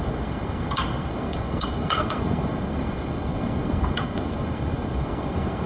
Niedertiefenbach, Beselich - flag
quite village, winter night, a flag in the low wind
(Sony PCM D50)
Beselich, Germany, 19 December 2012